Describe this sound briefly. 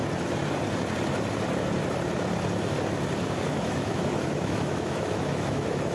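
Boeing B-17 Flying Fortress's number 1 engine, a Wright R-1820 Cyclone nine-cylinder radial, running steadily on the ground with its propeller turning.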